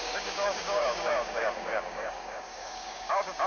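Breakdown of an acid tekno track with no kick drum or bass: a sampled voice over a steady wash of noise, with a high rising sweep about halfway through.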